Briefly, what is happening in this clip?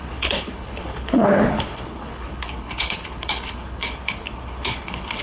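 Small metal parts clicking and knocking irregularly as they are handled and fitted into an aluminium machine housing by hand.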